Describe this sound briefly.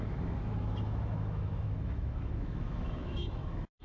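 Busy city street traffic: a steady rumble of passing car engines.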